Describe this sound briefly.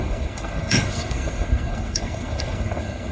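A pot of pancar greens at a steady rolling boil, bubbling throughout.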